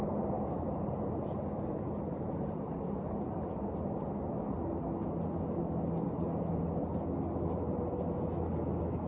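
Steady low outdoor background rumble with faint drifting hum, and a faint high steady trill throughout.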